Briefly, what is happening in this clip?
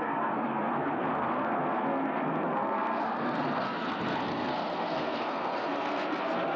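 Red Arrows' BAE Hawk T1 jets flying a display pass.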